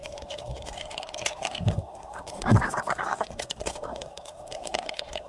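Fillet knife scraping and slicing between a perch fillet's flesh and skin on a plastic fillet board: a run of small scratchy ticks and scrapes. A steady hum runs underneath.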